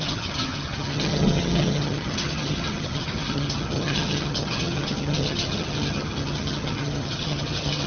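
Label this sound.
thunderstorm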